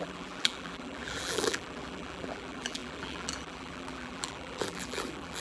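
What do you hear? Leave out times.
A person eating spicy soup: sips of broth from a metal spoon with wet mouth sounds and chewing, among scattered sharp clicks.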